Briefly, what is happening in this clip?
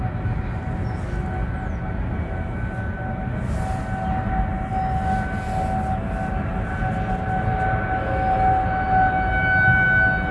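Federal Signal 2001-series tornado sirens sounding a steady tone in a monthly test, heard from inside a car.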